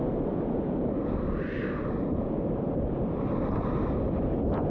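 Whitewater rapid rushing around a kayak as it runs through, a loud, steady noise of churning water with a deep rumble on the microphone.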